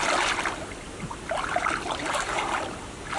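Shallow muddy water sloshing and splashing in several short bursts as a mosquito net is drawn through it and hands work in the water.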